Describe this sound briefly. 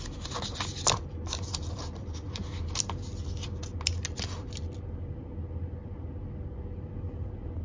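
A stick pack of Hi-Chew candy being torn open and a piece unwrapped from its paper wrapper: a run of crinkles, rips and sharp clicks.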